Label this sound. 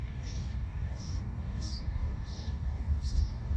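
bird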